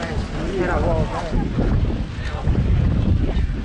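Wind buffeting the microphone, an uneven low rumble, with people's voices in the background during the first second or so.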